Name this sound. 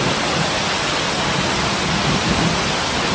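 rain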